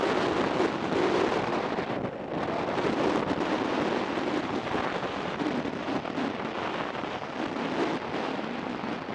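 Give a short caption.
Steady rushing wind noise on the microphone of a motorcycle-mounted camera while riding at road speed, mixed with road and engine noise.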